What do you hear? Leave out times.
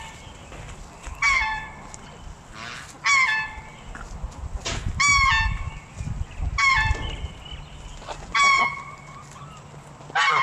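Domestic geese honking repeatedly.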